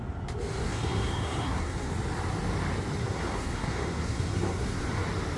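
Volts 4.5 HP, 200-bar single-phase high-pressure washer spraying: the water jet switches on sharply about half a second in and hisses loudly and steadily as it blasts over a parked scooter.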